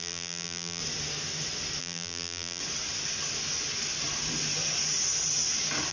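Food sizzling in a frying pan on the stove: a steady high hiss that swells a little about five seconds in.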